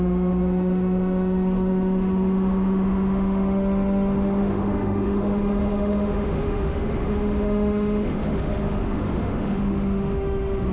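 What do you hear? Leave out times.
Honda Civic Nouva's engine running hard at high revs in fourth gear, heard from inside the cabin, its note climbing slowly.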